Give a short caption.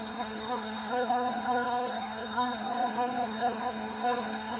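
Industrial refrigeration compressors running, a steady loud drone with a constant hum, several held tones and a thin high whine.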